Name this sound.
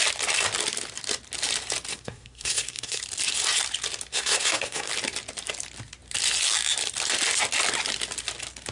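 card wrapper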